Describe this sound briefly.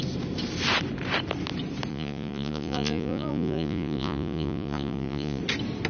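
Steady low rumble of a car driving, heard from inside the cabin: engine and tyre noise on the road.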